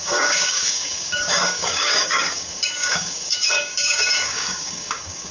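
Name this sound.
stirring pot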